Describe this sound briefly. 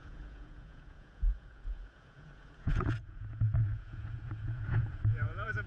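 Wind gusting on the microphone during a Daisy rotary kite launch.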